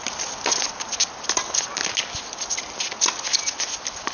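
Tennis rally on a hard court: a scattered series of sharp pops and clicks of the ball off the rackets and bouncing on the court, some faint and some louder.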